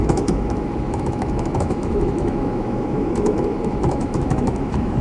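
Computer keyboard being typed on, faint keystrokes in short irregular runs.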